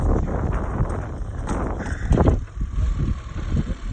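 Wind buffeting the phone's microphone in gusts, loudest at about two and a half seconds and then easing.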